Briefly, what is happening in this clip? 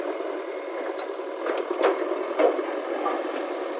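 JCB 3DX backhoe loader's diesel engine running steadily under load as its front bucket cuts and pushes soil, with a few sharp knocks.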